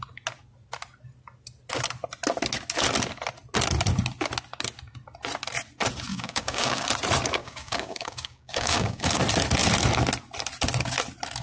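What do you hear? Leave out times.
Paper inserts rustling and crinkling as a creased printed sheet is unfolded and handled, in irregular bursts.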